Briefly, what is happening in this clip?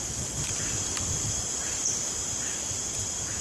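Forest ambience: a steady, high-pitched shrill of insects.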